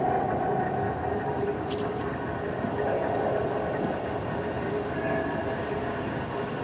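Steady rumbling vehicle noise with a few faint humming tones.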